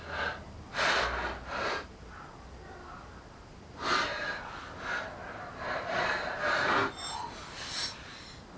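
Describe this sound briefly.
Irregular scrapes and knocks of a wrench and metal blades on a lawn mower's bladed cutting disc as the blade bolts are worked.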